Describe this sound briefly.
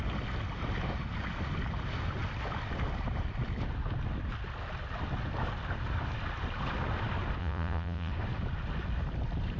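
Steady wind buffeting the microphone, mixed with water rushing past the hulls of an inflatable catamaran under sail.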